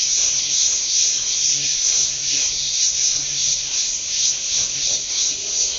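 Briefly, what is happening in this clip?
Dusk chorus of rainforest insects: a dense, steady, high-pitched shimmer of fast trills and buzzes, with a few faint short calls from other animals now and then.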